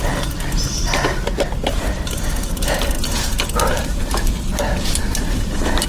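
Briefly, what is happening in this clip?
Nakamura 730 Ltd mountain bike riding over a rough, wet forest trail. A steady low rumble of wind and tyres sits on the action camera's microphone, with frequent sharp clicks and knocks as the chain and frame rattle over roots.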